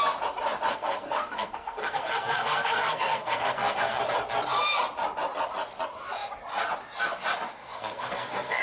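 A flock of geese calling: many short cackling calls overlap in a fast chatter, with a louder drawn-out honk near the end.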